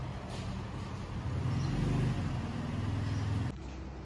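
Street traffic: motor vehicle engines running, their low hum swelling twice, then dropping away suddenly near the end.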